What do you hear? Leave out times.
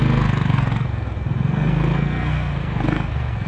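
Honda CB350's single-cylinder engine and exhaust under way, its note climbing and falling as the rider pulls through the gears.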